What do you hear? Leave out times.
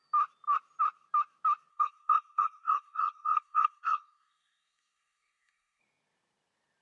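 Turkey yelps.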